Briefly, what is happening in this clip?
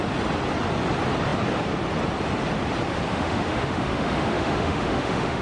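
River whitewater pouring over a waterfall and boulder rapids in high flow: a loud, steady rushing with no breaks.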